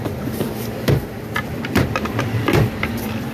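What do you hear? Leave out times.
A stick beating a cotton-filled quilt.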